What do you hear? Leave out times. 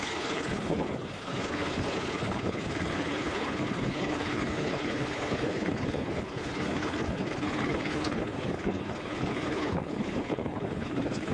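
Small tuk-tuk (auto-rickshaw) engine running steadily on the move, heard from the passenger seat.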